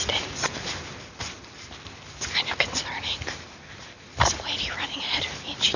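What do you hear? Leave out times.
Breathy, whisper-like sounds of a person walking uphill, broken by irregular knocks and rustles of a handheld phone.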